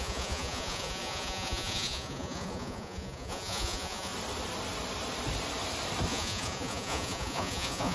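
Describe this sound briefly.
Carpet-cleaning extraction wand spraying and sucking water through the carpet, a steady loud hiss.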